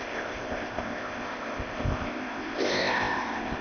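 A single short snort about three seconds in, over a steady background hiss.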